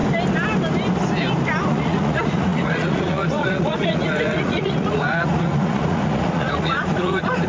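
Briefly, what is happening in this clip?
Car engine running and tyre and road noise heard from inside the cabin of a moving car, a steady low drone throughout, with people talking indistinctly over it.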